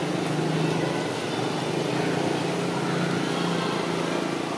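Steady low hum of a motor running, with an even background noise.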